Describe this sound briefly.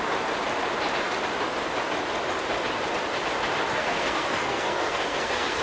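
Slate wagons of a narrow-gauge gravity train rolling downhill without a locomotive, held by hand brakes: a steady rumble and clatter of wheels on the track.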